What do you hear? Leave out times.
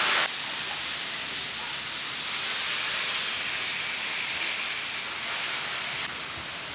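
Water spraying from a pistol-grip garden hose nozzle onto leafy potted plants.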